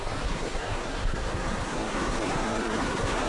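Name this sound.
ocean surf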